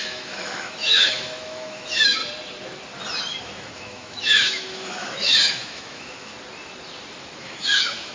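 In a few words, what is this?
animal calls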